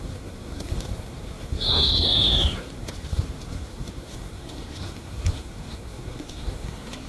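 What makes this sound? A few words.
animal call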